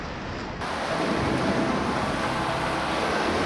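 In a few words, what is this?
river rapids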